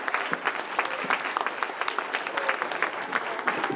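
Audience applauding: many people clapping steadily without a break.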